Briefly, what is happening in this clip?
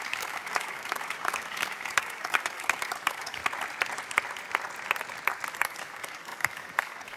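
Audience applauding.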